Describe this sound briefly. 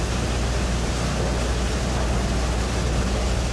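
Auto shredder residue recycling line running: a steady, loud rush of mill, conveyor and air-separator machinery with a deep hum underneath.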